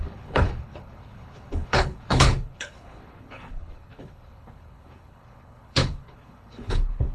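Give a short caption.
Irregular knocks and clatters of a glass-topped two-burner gas hob being shifted and seated into its cutout in a wooden worktop.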